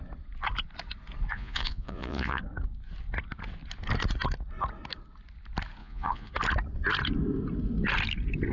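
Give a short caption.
Water sloshing and gurgling around an underwater camera as a freediver swims with a speargun.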